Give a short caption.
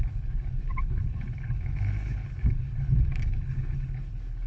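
A 1998 Jeep Wrangler's 4.0L straight-six engine running at low speed while crawling over a rocky trail, a steady low rumble.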